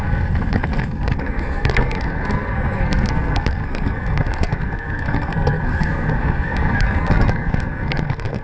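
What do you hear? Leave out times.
Mountain bike ridden over a rough dirt and rock trail, heard from a bike-mounted camera: a steady rumble of wind on the microphone and tyres on dirt, with frequent sharp rattles and knocks from the bike over the bumps. A thin steady tone runs underneath.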